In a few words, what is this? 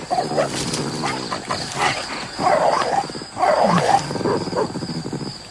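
dog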